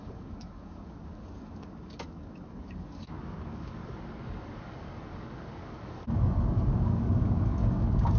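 Car driving, heard from inside the cabin: steady road and engine noise, which steps up suddenly about two thirds of the way in to a much louder low rumble of tyres at highway speed.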